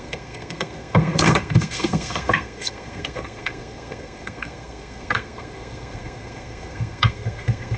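Hand tools clicking and tapping against a Penn Slammer III 4500 spinning reel while a small screw is set and tightened with a screwdriver: a quick cluster of clicks about a second in, then a few single sharp clicks spread apart.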